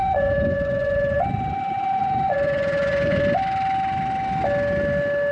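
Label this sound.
level crossing alarm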